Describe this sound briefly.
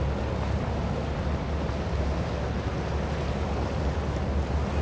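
Steady rush of waves and wind over open water.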